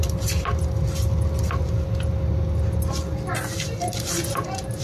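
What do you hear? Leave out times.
Grated bottle gourd and spices being squeezed and tossed by hand in a metal bowl, a soft handling sound with about six sharp clicks against the bowl.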